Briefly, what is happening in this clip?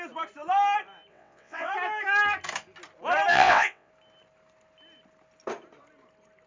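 Howitzer crew shouting commands at an M777 howitzer in short bursts.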